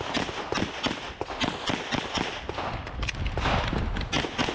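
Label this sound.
pistol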